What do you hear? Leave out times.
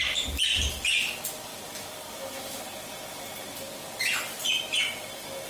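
Pet budgerigars chirping and chattering in quick short bursts.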